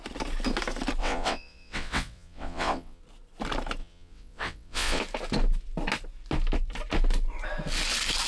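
Hands rummaging through a plastic storage box of fire-starting gear, with small items clicking and clattering against each other and the box, and a longer rustle near the end.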